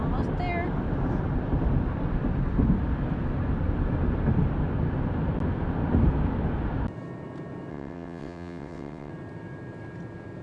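Car interior at freeway speed: steady road and tyre noise. About seven seconds in it drops abruptly to a much quieter bed with faint, steady high ringing tones from a railroad crossing's warning signal, the car waiting at the lowered gates.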